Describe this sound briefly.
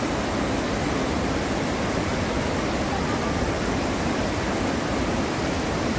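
Iguazu Falls: a large waterfall's steady rushing roar, a dense, unbroken noise of falling water with a deep low rumble underneath.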